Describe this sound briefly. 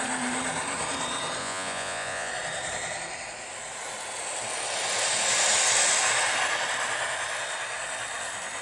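HO-scale model train, an NSWGR 50 class steam locomotive hauling red passenger coaches, rolling along the track.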